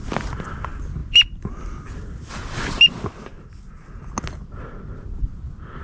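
Two short, loud, high-pitched whistles about a second and a half apart, over faint scattered calls of ducks on the marsh.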